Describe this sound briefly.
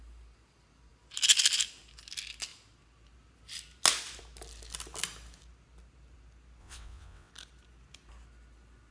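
Close handling sounds of slime play: a plastic slime tub being handled and opened and glitter slime pulled out into a tray.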